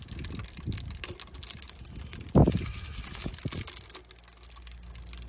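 Dehydrated resin residue crackling and ticking in the hot stainless boiling chamber of a water distiller used to distill resin-wash alcohol. This crackling is normal. A loud low thump comes about two seconds in, and a low steady hum takes over in the last two seconds.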